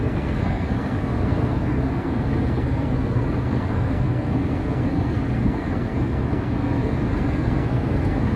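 Steady low hum of a ship's machinery, even throughout with no changes.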